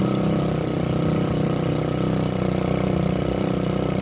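Small motorcycle engine running at a steady pace while riding, an even, unbroken drone.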